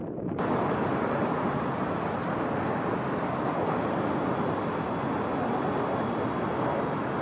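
Steady, even roar of distant city traffic, which comes in abruptly less than half a second in.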